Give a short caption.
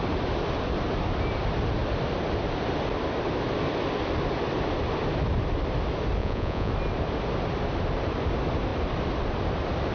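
Ocean surf on a beach: a steady, unbroken rush of breaking waves.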